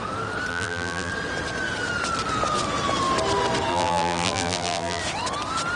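Police car siren wailing: the pitch rises quickly, falls slowly over about five seconds, then rises again near the end. Scattered sharp clicks and knocks run through it.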